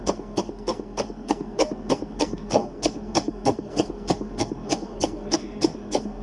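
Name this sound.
knife chopping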